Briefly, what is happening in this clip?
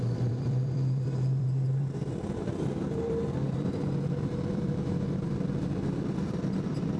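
Lockheed L-1011 TriStar's Rolls-Royce RB211 turbofans at takeoff power, heard from inside the cabin during the takeoff roll: a loud, steady low drone with a faint whine above it.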